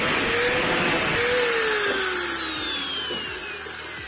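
Angle grinder grinding a steel exhaust pipe piece. About one and a half seconds in it is switched off, and its motor whine falls steadily as the disc spins down.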